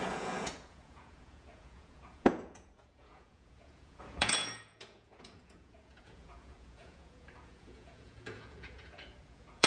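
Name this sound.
hammer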